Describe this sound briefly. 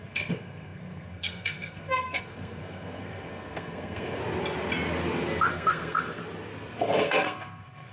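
Workshop noises.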